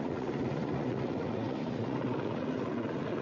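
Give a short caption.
Heavy-lift helicopter hovering overhead: the steady drone of its rotor and turbine engines, without a break.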